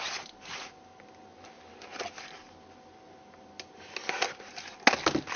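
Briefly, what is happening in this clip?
Folding knife slitting packing tape on a small cardboard box, with scraping and rustling of the cardboard and scattered sharp clicks.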